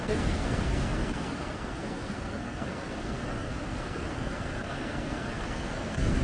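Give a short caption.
Ocean surf breaking and washing over rocky lava shoreline, a steady deep rush of water whose level jumps up or down abruptly several times.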